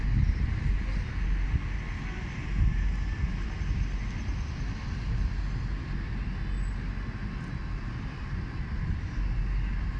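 Steady low rumble of a moving vehicle, without breaks or sudden events.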